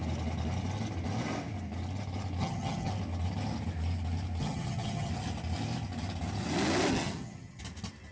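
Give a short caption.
Drag car engines running at a steady, deep idle, with voices mixed in.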